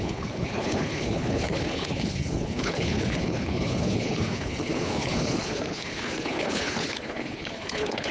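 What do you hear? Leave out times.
Mountain bike riding down dirt singletrack: tyres rolling over dirt and roots, the bike rattling and clicking over bumps, with wind rushing on the microphone.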